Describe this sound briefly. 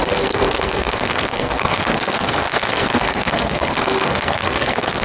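Rain falling, with many irregular sharp drop hits close by over a steady hiss.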